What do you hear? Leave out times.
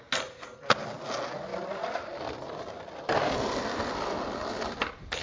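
Skateboard wheels rolling on concrete in several short stretches, broken by sharp clacks of the board hitting the ground.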